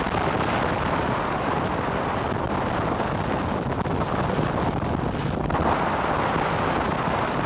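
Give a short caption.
Wind rushing over the onboard camera's microphone on an open-cockpit racing car at speed, with the engine running steadily underneath.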